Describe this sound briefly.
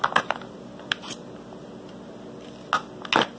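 A dozen or so sharp, irregular clicks and knocks of a table knife and plate being handled while sour cream goes onto a slice of bread, over a faint steady hum.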